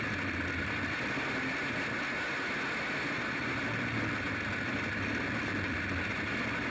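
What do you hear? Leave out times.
Small race car's engine running steadily at racing speed, heard from a camera mounted on the car.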